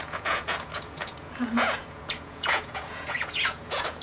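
Irregular clattering, scraping and knocks of e-bike parts being handled during assembly, with the front fat-tyre wheel moved by hand; the loudest knock comes near the end.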